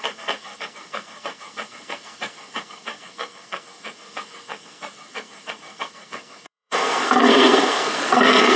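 A grey wolf panting, about three breaths a second, slowly growing fainter. About six and a half seconds in, a reindeer gives two loud grunts about a second apart.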